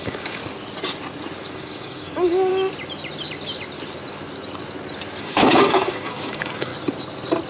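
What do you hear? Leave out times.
Digging in hard, stony ground: a hoe chopping into rocky soil and stones knocking together, heard as a handful of sharp hits at irregular gaps.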